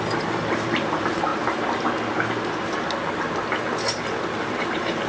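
Hot cooking oil sizzling and crackling in a kadai, a steady fizz with many small pops, with one sharper click about three and a half seconds in.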